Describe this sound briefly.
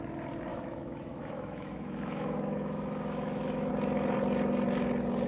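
Yak-52 aerobatic trainer's nine-cylinder radial engine and propeller during a display.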